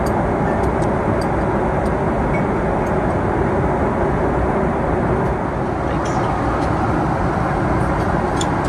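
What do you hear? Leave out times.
Steady cabin noise of a Boeing 777 in cruise flight, an even rush of engine and airflow noise, with a few faint clinks of tableware.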